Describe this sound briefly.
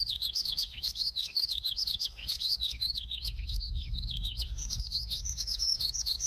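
A lark singing: a long, unbroken stream of rapid, high twittering and warbling notes, with a low rumble underneath.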